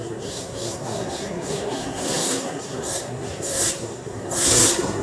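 Marker pen drawing on cardboard: a series of soft scratchy strokes, the longest and loudest near the end.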